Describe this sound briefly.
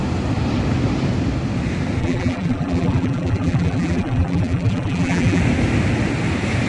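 Ocean surf breaking and washing up a sandy beach.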